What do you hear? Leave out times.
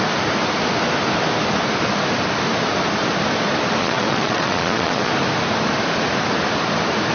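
Steady rush of river water, an even hiss that never changes in level.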